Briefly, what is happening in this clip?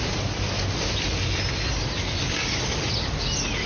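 Garden ambience with small birds calling.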